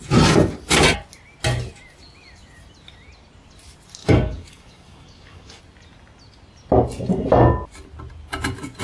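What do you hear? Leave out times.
A brush scrubbing a rusted kerosene-stove part in a tub of murky liquid.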